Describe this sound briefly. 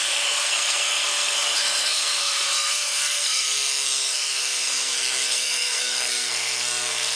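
Makita angle grinder with a cut-off disc cutting through the steel frame of a utility cart.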